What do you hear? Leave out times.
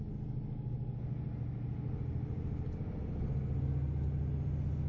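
VDL Bova Futura coach's diesel engine heard from inside the passenger cabin, a low steady drone over road noise.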